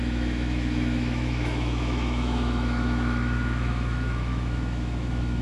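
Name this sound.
tractor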